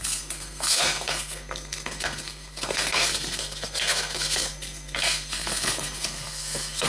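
Kraft paper envelope being opened and handled, with irregular bursts of paper rustling and crinkling. Near the end, sticker sheets slide out of it.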